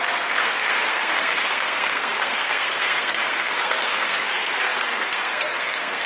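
Audience applauding steadily, a dense wash of many hands clapping.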